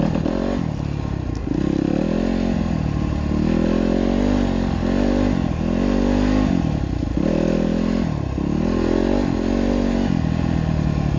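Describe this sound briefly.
Yamaha dirt bike engine being ridden, heard from on board.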